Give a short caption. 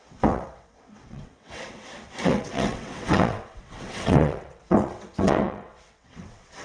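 Wooden floor panels scraping and knocking against each other and the joists as they are handled and laid back down.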